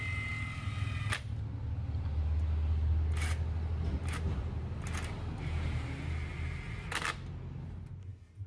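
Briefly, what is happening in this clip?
Metallic clicks and clacks from a hand tool working the valve springs of an aluminium cylinder head during reassembly.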